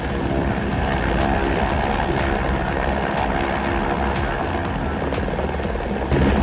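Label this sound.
helicopter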